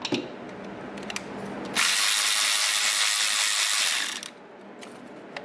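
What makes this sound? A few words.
electric ratchet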